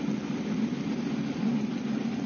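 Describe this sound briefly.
Steady engine and road noise heard from inside the cabin of a moving bus.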